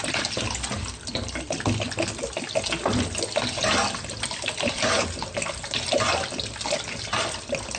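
Water pouring steadily from a plastic bottle into a wok of sautéed onions and capsicum, splashing into the pan as a metal spoon stirs through it. This is the water going into the sauce base before it is brought to a boil.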